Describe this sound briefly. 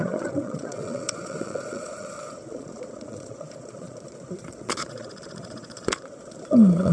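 A splash as a diver drops into the sea.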